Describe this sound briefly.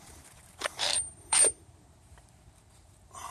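Steel adapter cups and parts of a hydraulic bearing-puller setup being handled and taken apart: light clicks and scrapes.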